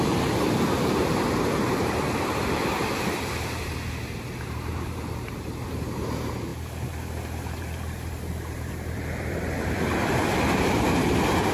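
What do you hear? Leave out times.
Ocean surf washing up a sandy beach.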